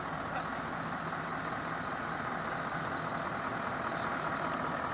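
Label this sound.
truck engine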